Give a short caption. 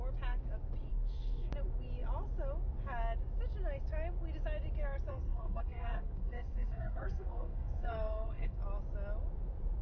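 Steady low road and engine rumble inside a moving vehicle's cabin, under a woman's talking and laughter.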